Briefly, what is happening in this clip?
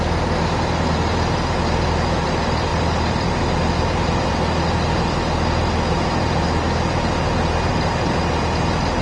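GWR Class 802 bi-mode train pulling out of the platform.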